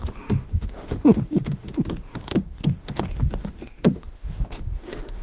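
Irregular knocks and clunks against a canoe hull as gear and feet move on the canoe floor, some strikes ringing briefly.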